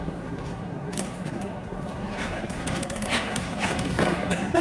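Scattered light knocks, clicks and footsteps of a person moving about inside a camper trailer and stepping down out of it, over a steady low hum.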